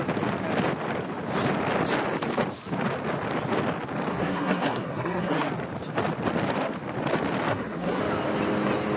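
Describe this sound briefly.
A large cruise ship's propulsion machinery humming as it manoeuvres off its berth.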